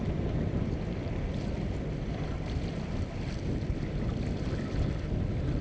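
Steady rush of wind on the microphone and water along the hull of a Mumm 36 racing sailboat under way, deepest in the low end.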